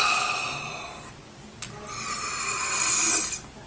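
A man breathing heavily close to the microphone: two long breaths, the first fading away, the second swelling and then stopping suddenly, each starting with a small click.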